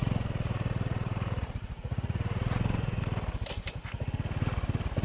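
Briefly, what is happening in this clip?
Small motorbike engine running with a fast low pulsing, its loudness swelling and dipping as the throttle changes.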